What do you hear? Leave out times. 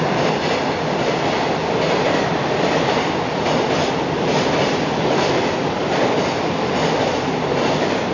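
Long freight container trains passing at speed: a continuous loud rumble with the clatter of wagon wheels over rail joints.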